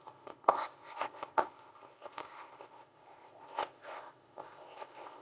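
Hands handling a metal Zippo collector's tin and lighter on a tabletop: a series of sharp clicks and knocks, the loudest under a second in, with softer rustling between, over a faint steady low hum.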